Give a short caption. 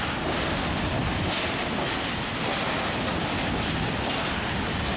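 Freight wagons of a long train rolling across a steel truss railway bridge: a steady loud rumble with dense clattering of wheels on the rails.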